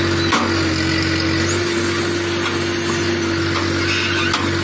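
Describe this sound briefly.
Tractor engine driving a backhoe attachment, running at a steady raised speed with a constant drone that shifts slightly in pitch as the hydraulics take load, with a few sharp knocks.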